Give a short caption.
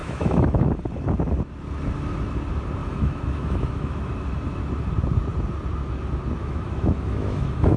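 Wind buffeting the microphone over motorcycle engine and road noise from a moving motorcycle.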